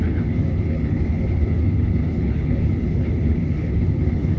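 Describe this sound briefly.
Cabin noise of a Boeing 737-900ER with its CFM56 jet engines at idle: a steady low rumble with a thin high tone above it.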